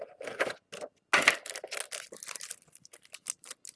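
Hands handling a metal Yu-Gi-Oh! card tin and the cards inside it: a run of irregular light clicks, taps and rustles.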